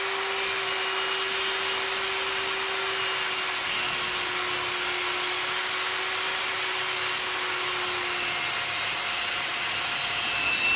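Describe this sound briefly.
Table saw running steadily while ripping strips of wood. Its hum wavers slightly in pitch as the wood is fed through the blade.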